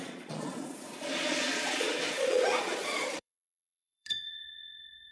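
A toilet flushing: a rush of water for about two seconds that cuts off abruptly. After a brief silence a single bright chime rings and fades.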